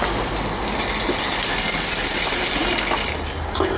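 A fine spray of water hissing steadily from a hand-held spray nozzle onto potting soil in a plastic cup. It fades out after about three seconds.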